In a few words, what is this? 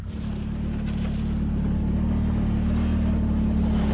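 ATV engine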